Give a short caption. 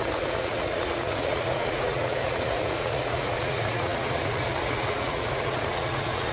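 McDonnell Douglas MD-82's Pratt & Whitney JT8D turbofans on final approach.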